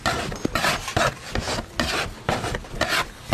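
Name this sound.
scraping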